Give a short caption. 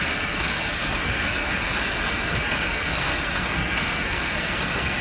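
Passenger train hauled by Strasburg Rail Road steam locomotive No. 90, a 2-10-0 Decapod, running with a steady, even rushing noise.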